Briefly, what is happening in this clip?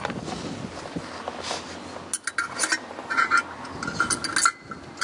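Light metallic clinks, taps and rattles with some rubbing as the oil tank cap and dipstick of a gyroplane's Rotax engine are handled and wiped with a rag during an oil-level check.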